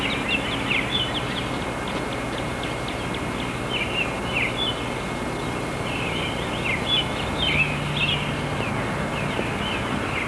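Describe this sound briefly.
Several birds singing together in a dawn chorus: many short chirps, quick downward-swept notes and rapid trills, over a steady low hum.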